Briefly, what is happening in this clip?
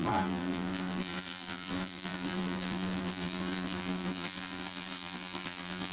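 Kitchen work sounds: scattered crinkling and light clatter with about four sharp knocks, over a steady low hum.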